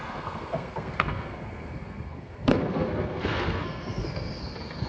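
Distant aerial fireworks display: one sharp bang about halfway through, then a brief crackle, and a high thin tone that slowly falls in pitch, over a steady low rumble of traffic and wind.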